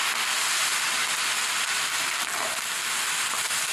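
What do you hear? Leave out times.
Fried rice sizzling in a large stainless steel skillet while a slotted metal spatula stirs and tosses it, with frequent scrapes and clacks of the spatula against the pan over a steady hiss.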